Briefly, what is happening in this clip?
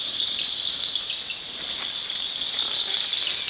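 Crickets and other forest insects trilling in a steady, high chorus.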